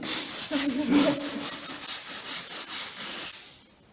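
Stiff-bristled floor brush scrubbing wet, soapy paving stones in quick repeated strokes. The scrubbing stops shortly before the end.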